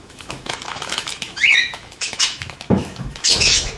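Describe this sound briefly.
Bird pellets shaken from a packet patter into a tray, with the packet rustling.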